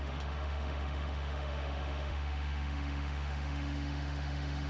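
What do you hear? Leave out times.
Bobcat MT100 mini track loader's diesel engine running steadily at working speed while the loader lifts a heavy concrete slab.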